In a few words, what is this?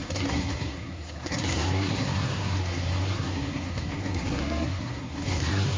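truck engine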